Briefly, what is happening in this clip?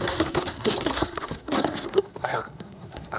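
Largemouth bass flopping on a boat deck: irregular thumps, slaps and scuffing as it thrashes and is grabbed by hand.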